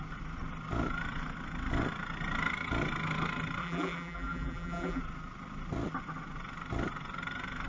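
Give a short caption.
Land Rover Discovery 1 engine running through a straight-piped exhaust as it is driven, the pitch rising and falling with the throttle.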